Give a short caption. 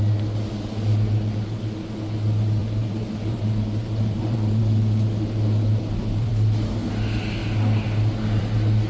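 Gondola cabin of the Ngong Ping 360 cable car riding out along the haul rope.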